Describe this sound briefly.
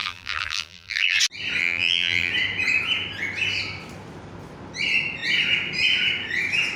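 Caged pet birds calling.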